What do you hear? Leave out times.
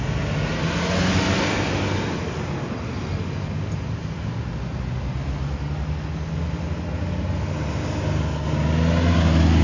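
Road traffic at a busy roundabout: cars and pickups driving round and past close by, their engines rising and falling in pitch as they slow and pull away, with tyre noise. About five vehicles pass loudly, swelling and fading over the ongoing traffic.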